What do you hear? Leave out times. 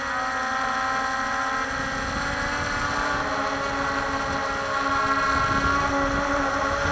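Walkera Scout X4 quadcopter's motors and propellers humming in flight: several steady tones that drift slightly up and down in pitch, over a rough low rumble of wind on the onboard camera's microphone.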